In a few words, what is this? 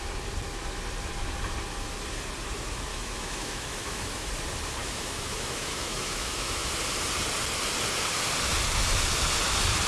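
wind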